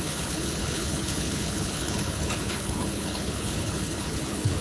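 Steady low rumble of restaurant background noise with a faint hiss over it, and a single soft knock near the end.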